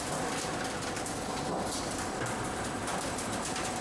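Ridge cap roll forming machine running, with metal strip feeding through its roller stations: a steady running noise with scattered light clicks.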